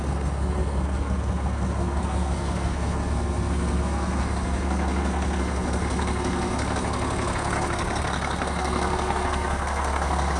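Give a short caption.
The diesel engine of a Volvo A30D articulated dump truck idling steadily.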